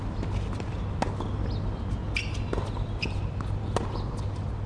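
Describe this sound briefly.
Tennis rally on a hard court.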